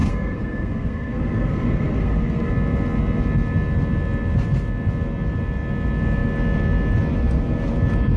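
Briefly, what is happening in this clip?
Airliner jet engines at takeoff power, heard from inside the cabin during the takeoff roll: a loud, steady rushing noise with a deep rumble and several steady whining tones.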